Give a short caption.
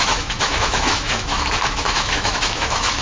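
A Thoroughbred stallion's hooves clopping on hard ground.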